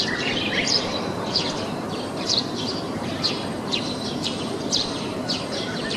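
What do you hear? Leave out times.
Many small songbirds chirping and calling together: a dense run of short, high chirps with a few whistled calls.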